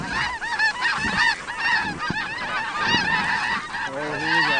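A flock of snow geese calling overhead: a faint, continuous chorus of many overlapping high yelping honks, several a second.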